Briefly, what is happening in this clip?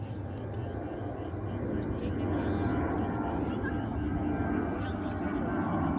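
Airliner flying overhead: a steady engine rumble that grows gradually louder as it comes nearer.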